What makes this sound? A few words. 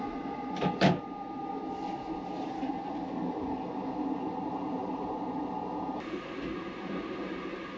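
baby seat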